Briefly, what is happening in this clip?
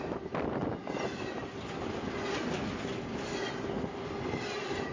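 Double-stack intermodal container cars of a freight train rolling past close by: wheels clacking over the rail joints at irregular intervals, with a steady wheel squeal running underneath.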